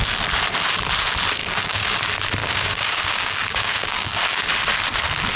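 German Pinscher puppy chewing and gnawing a shaggy plush toy: a steady run of small clicks and rustles.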